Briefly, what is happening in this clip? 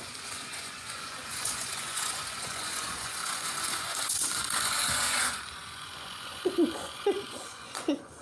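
Small battery-powered toy police car running along a snap-together plastic track, its little motor and gears whirring with a ratcheting rattle. Scattered clicks follow.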